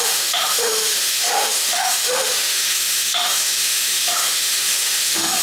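A spoon stirring and scraping food in a frying pan, in irregular strokes over a light sizzle.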